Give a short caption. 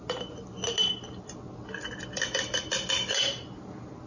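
Metal spoon clinking against the rims of small glass jars as a thick vegetable paste is spooned in: a few scattered light clinks.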